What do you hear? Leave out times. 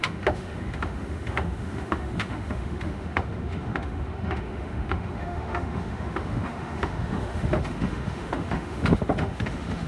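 A moving escalator's steady low rumble with busy station surroundings, dotted with many short sharp clicks and knocks.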